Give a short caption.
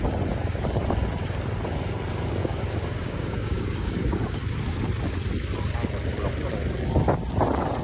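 Wind buffeting the microphone while riding at speed in wet, foggy weather, over a low rumble of road and engine noise.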